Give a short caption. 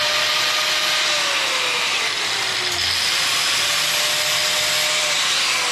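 Corded angle grinder grinding down a metal bracket held in a vise, a steady loud grinding hiss.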